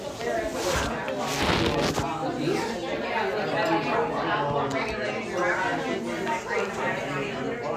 Speech > Conversation / Crowd
redneck breakfast
Morning breakfast at a local diner. Extremely loud and chaotic, dissonant tone.
cacaphony, chatter, crowd, crowded, din, field-recording, loud, noise, people, roar, talking, white, yakking